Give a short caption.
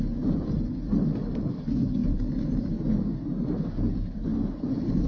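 Steady low rumble of mountain-bike tyres rolling over a rough dirt-and-gravel lane, picked up through a handlebar-mounted camera, with scattered small clicks and rattles.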